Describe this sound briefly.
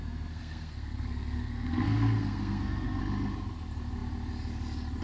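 The tow vehicle's engine running at low revs while backing a camper trailer, getting louder in several short swells as it is given more throttle.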